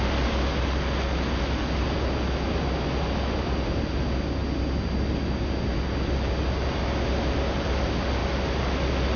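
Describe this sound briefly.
Steady rush of wind over a wing-mounted microphone with the single-engine Cessna's engine throttled back to idle, as the plane glides in low and rolls onto a dirt strip, under a constant low hum.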